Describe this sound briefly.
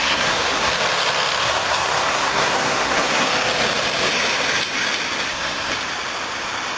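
BR Class 115 diesel multiple unit running.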